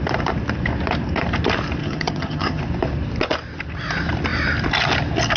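A rubber tire being stretched over the plastic wheel of a Hayward AquaNaut 200 pool cleaner by hand: scattered clicks and taps, the sharpest about three and a half seconds in, then a rubbing, scuffing sound near the end as the tread is worked onto the wheel.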